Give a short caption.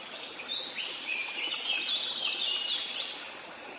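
Small birds chirping and singing in quick, overlapping phrases over the steady rush of a stream: a nature-ambience background track.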